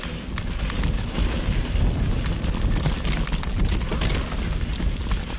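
Mountain bike descending a dry, loose dirt trail: low wind rumble on the microphone with the crunch of tyres over gravel, and frequent sharp clicks and rattles as the bike goes over small stones.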